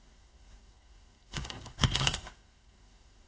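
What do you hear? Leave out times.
Typing on a SteelSeries 6Gv2 mechanical keyboard with Cherry MX Black linear switches.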